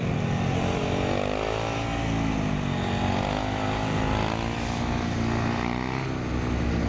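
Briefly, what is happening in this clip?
Small single-cylinder mini motorcycle engine heard from the rider's seat, revving up and dropping back again and again as it rides through the gears, with wind rushing past.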